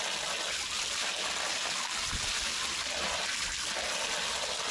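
Spring water gushing from a pipe spout at high pressure and splashing steadily onto wet rock.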